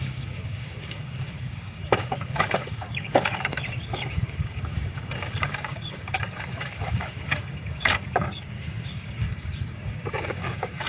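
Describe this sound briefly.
Scattered knocks, clacks and rustles of a hand plough being dragged through dry rice stubble and lifted onto a bamboo cart, over a steady low rumble.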